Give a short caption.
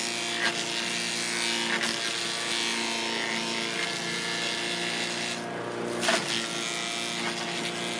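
Cub Cadet CS 3310 gas chipper shredder running steadily.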